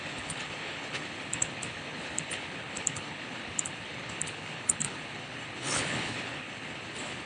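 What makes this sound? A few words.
keyboard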